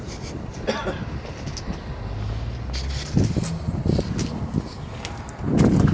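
Wind rumbling on the microphone, with a low vehicle engine hum coming in about two seconds in.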